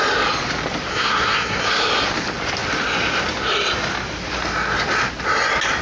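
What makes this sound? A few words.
breathing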